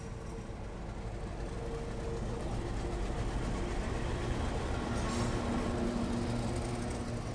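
Two diesel locomotives hauling a passenger train into the station: a heavy low rumble and a steady engine drone. It grows louder toward the middle as the locomotives pass close by, then eases as the coaches follow.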